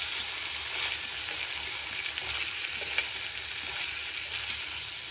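Sliced ivy gourd (tindora) sizzling steadily in hot oil in a kadai as it is stirred and tossed with a spatula, with a few light clicks of the spatula against the pan.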